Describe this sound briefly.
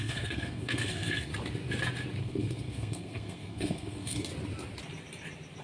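Small whole fish being mixed by hand with turmeric and spices in a steel bowl.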